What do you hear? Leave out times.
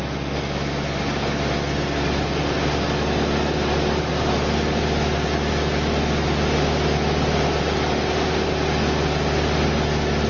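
Cessna 172 floatplane's engine and propeller droning steadily, heard inside the cabin in flight.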